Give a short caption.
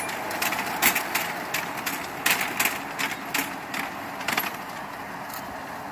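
Miniature railway train rumbling past on its ride-on track.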